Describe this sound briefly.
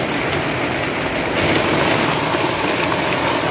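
Lionel O-gauge model trains running on three-rail metal track: a steady rumble and clatter of wheels and motors.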